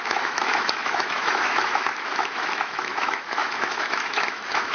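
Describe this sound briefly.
Crowd applauding steadily.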